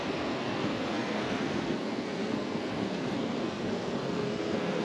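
Mountain stream rushing over boulders: a steady, even rush of water.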